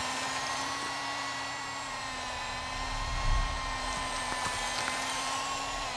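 Electric autopsy bone saw cutting into the sternum: a steady high whine that winds down, falling in pitch, near the end.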